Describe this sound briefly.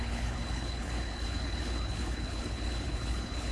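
DIY 120 V rotary-compressor heat pump's outdoor section running: a steady low hum and fan rush with a faint thin high whine.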